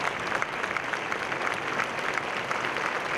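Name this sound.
crowd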